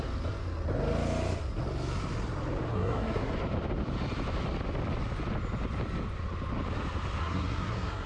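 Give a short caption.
BMW motorcycle running in city traffic, heard from the pillion seat, with a steady heavy low rumble throughout.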